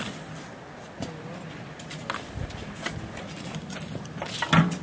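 Hand tools scraping and knocking in dirt, in irregular strokes, with one louder knock about four and a half seconds in.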